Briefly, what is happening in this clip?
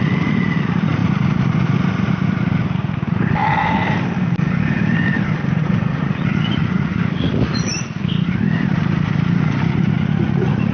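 Motorcycle engine running steadily, with indistinct voices over it.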